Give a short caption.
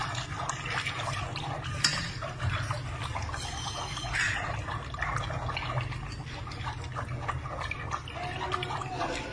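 Long wooden chopsticks stirring kudzu starch and water in an aluminium pot: the liquid swishes and sloshes, with many small sharp clicks throughout.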